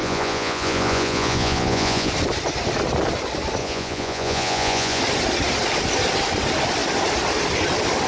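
Dust-storm wind blowing in gusts, buffeting the microphone with an uneven low rumble under a steady rushing noise.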